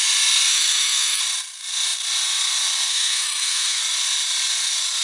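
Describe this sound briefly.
Metal lathe boring out the bore of a cast aluminium blank with a boring bar: a steady cutting and machine noise with a thin, high whine and no bass.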